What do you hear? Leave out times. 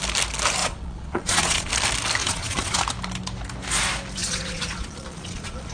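Aluminium foil crinkling on and off as foil-wrapped racks of ribs are opened, with cooking juices dripping and pouring from the foil into a stainless steel bowl.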